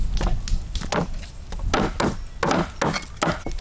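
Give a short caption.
A cleaver chopping a raw whole chicken into pieces on a thick wooden chopping block.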